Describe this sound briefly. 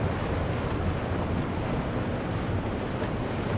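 Water washing and churning along a passing motor yacht's hull, with wind on the microphone and a low, steady engine hum underneath.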